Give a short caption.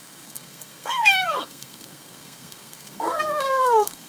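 Bengal kitten giving three meows while eating wet food, each falling in pitch.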